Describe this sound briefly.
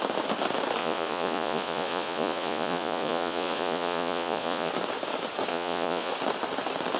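Rain drumming on a canvas tent, heard from inside: a dense, steady patter of drops on the fabric.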